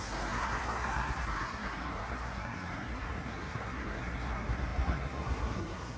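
Road traffic on a city street, with a vehicle going by, loudest about half a second in.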